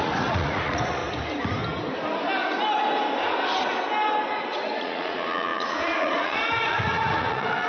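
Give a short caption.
Basketball being dribbled on an indoor court floor during play, under continuous crowd chatter and shouting in a large gym.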